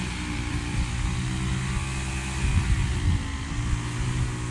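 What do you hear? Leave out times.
Walk-behind push mower engine running steadily while mowing, its pitch dipping and recovering a few times as it takes load in the grass.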